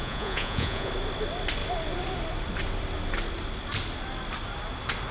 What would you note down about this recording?
Abandoned railway, Currently converted into bike lanes and parks, traffic sound, Childrens sound, Basketball court, Buzz sound, Binaural recordings, Sony PCM D100+ Soundman OKM II